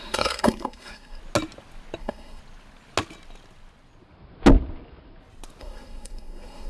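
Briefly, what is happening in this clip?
Hatchet chopping and splitting firewood on a wooden chopping block.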